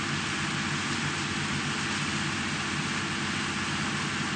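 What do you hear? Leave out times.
A tour boat's engine running steadily, a low drone of even tones under a constant rushing hiss of wind and water.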